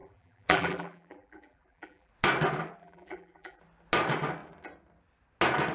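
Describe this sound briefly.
Hammer striking a steel punch to drive a stuck pin out of the pivot eye of a backhoe thumb, metal on metal. It starts with a quick run of about ten lighter taps.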